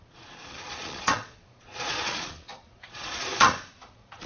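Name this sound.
gearmotor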